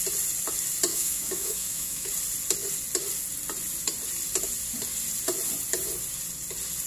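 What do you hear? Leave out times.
Diced hotdog frying in a metal wok, sizzling steadily while a wooden spatula stirs it, scraping and knocking against the pan many times.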